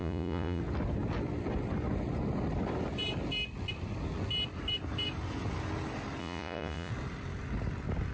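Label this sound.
bus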